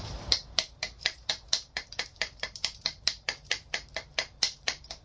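Edge of a flint biface being trimmed, with rapid crisp clicks, about six a second, as small chips snap off the edge. It starts about half a second in.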